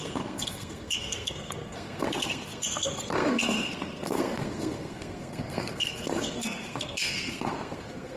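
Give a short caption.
Tennis rally on a hard court.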